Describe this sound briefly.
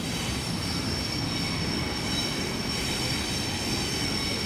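Sydney Trains double-deck electric trains on the tracks. A train rumbles past over the wheels and rails.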